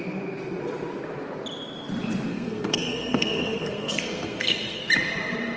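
Sneaker soles squeaking on a sports hall floor as two wrestlers grapple and pivot: several short, high-pitched squeaks, with a run of sharp foot thumps and scuffs in the second half as they turn into a throw attempt.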